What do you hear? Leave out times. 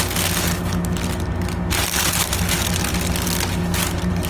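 Plastic packaging around skeins of yarn crinkling and rustling in irregular bursts as it is handled and unwrapped, over a steady low hum.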